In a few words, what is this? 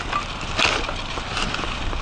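campfire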